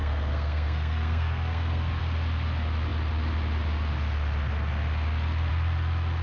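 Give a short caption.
Paramotor's two-stroke engine and propeller running steadily in flight, a loud low drone whose pitch wavers slightly with the throttle, with wind rushing over the helmet-mounted microphone.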